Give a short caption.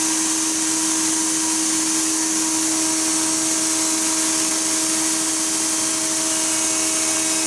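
GDZ-125-6 spindle of a CNC router running and milling a clear sheet, a steady whine under a strong steady hiss from the coolant mist spray at the cutter.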